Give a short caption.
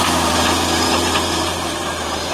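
Diesel engine of a large self-propelled slurry applicator driving past with its tine cultivator working slurry into stubble.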